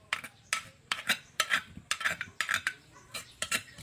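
A spoon scraping and clinking against an earthenware mortar and a china bowl, about three quick strokes a second, as thick chili paste is scooped from one into the other.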